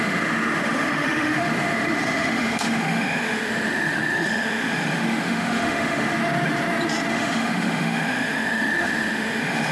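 Anycubic Kossel delta 3D printer running a print, its stepper motors whining in tones that glide up and down in pitch as the effector moves. A sharp click about three seconds in.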